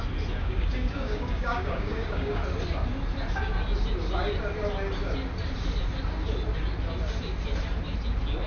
中山區永安里, Taipei city - In the restaurant
In the restaurant, Traffic Sound
Binaural recordings